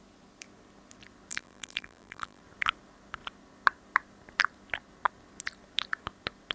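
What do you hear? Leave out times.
ASMR mouth sounds made right against a small clip-on microphone cupped at the lips: sharp wet clicks and pops.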